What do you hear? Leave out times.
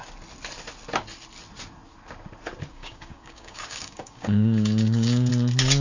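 Rustling, crinkling and light tapping as a card box and the wrapper of its contents are handled and torn open.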